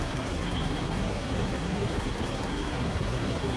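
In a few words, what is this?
baseball bat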